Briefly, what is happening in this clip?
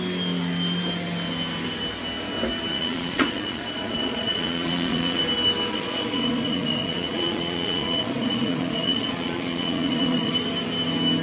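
Henry vacuum cleaner running with a TurboCat EX air-driven turbo head on carpet: a steady whining hum whose low part wavers.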